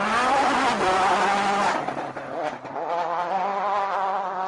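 Rally car passing close at high revs on a gravel stage, with a loud hiss of tyres and thrown gravel for the first two seconds. The engine note then carries on as the car pulls away, its revs rising and falling with the gear changes.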